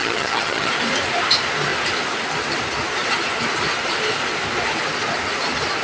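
Steady hiss of rain, with a few small clicks and smacks of someone eating with their hands.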